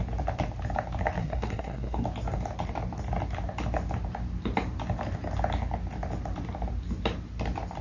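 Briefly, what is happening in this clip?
Continuous typing on a DAREU A98 gasket-mounted mechanical keyboard with Kailh Midnight Pro silent linear switches, a polycarbonate plate and silicone dampening: a quiet, dense patter of muted keystrokes.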